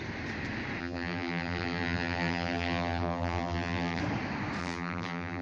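Steady rushing noise of road traffic and wind on the microphone, swelling a little in the middle, with a few faint clicks.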